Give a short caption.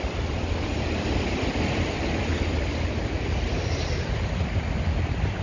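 Strong wind blowing across the microphone: a steady low rumble and rushing noise.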